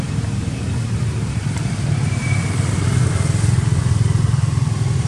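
Steady low rumble of road traffic, a motor vehicle engine running, growing a little louder past the middle.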